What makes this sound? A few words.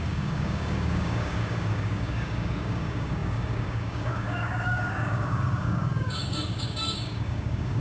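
rooster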